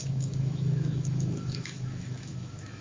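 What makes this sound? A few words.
pencil case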